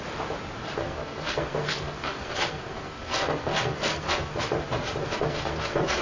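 Paintbrush scrubbing oil paint onto a canvas in short, quick scratchy strokes, several a second, mostly from about halfway through, over a low steady hum.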